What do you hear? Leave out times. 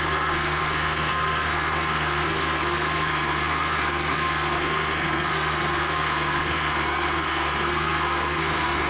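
Case IH Magnum 310's six-cylinder diesel engine running steadily, heard close to its exhaust stack as the tractor drives along, with a thin high whine that wavers slightly in pitch.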